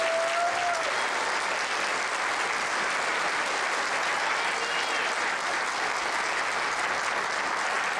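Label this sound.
audience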